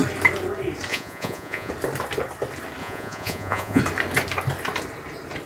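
Spoon stirring a wet ricotta cheese and egg mixture in a stainless steel mixing bowl: faint wet squishing with light scattered clicks of the spoon against the metal.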